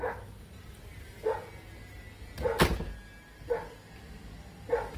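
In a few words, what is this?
dog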